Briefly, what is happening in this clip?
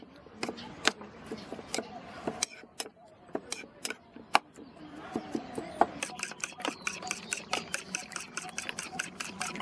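A metal spoon clinking and scraping against an enamel bowl, irregular taps, while stirring a wet chili-flake mix.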